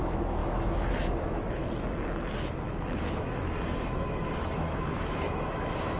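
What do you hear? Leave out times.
Dark ambient soundtrack drone: a deep steady rumble with held tones and a wind-like hiss that swells softly now and then.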